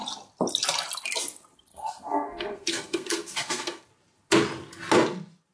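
Water poured from a container into another vessel, splashing in uneven spells, followed by two sharp knocks a little over half a second apart near the end.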